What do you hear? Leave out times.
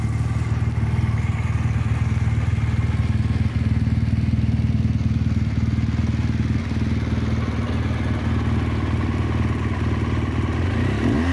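BMW R 1200 GS Adventure's flat-twin boxer engine idling steadily.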